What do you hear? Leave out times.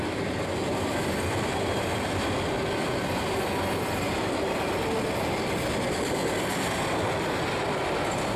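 Diesel locomotive air horn on a Union Pacific GE ES44AC sounding a grade-crossing signal: a long blast, a short one and a final long one.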